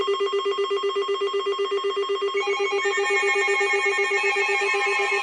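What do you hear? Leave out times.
Several NOAA weather radio receivers sound their alert alarms at once for a Severe Thunderstorm Warning.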